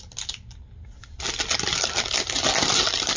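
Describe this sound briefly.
Plastic packaging crinkling and rustling as it is handled.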